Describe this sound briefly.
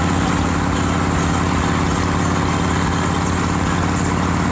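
Steady engine drone with wind and road noise from vehicles cruising at highway speed, a motorcycle running alongside the car.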